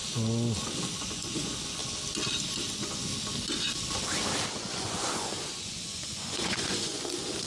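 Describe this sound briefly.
Meat frying.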